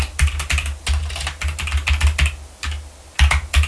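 Typing on a computer keyboard: irregular keystrokes, each with a low thud, a short pause about three seconds in, then a quick run of keystrokes near the end.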